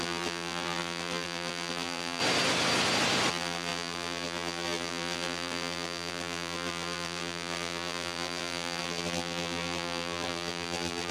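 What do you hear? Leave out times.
Loud, steady engine-room din of running marine diesel generator sets, MAN L21/31 medium-speed diesels.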